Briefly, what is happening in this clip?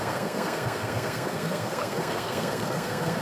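Steady rush of stream water, with a few sharp knocks scattered through it.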